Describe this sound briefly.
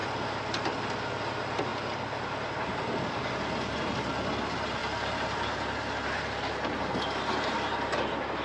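Heavy-duty wrecker's diesel engine running steadily.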